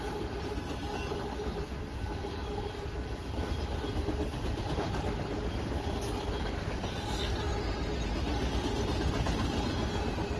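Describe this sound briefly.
Norfolk Southern manifest freight train of boxcars rolling past a grade crossing, a loud continuous rumble of wheels on rail.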